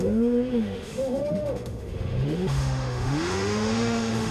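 Snowmobile engine revving up and down several times, then dipping and climbing to wide-open throttle, held steady from about three seconds in, with the hiss of the track churning powder. The sled is bogging down and sinking into deep snow.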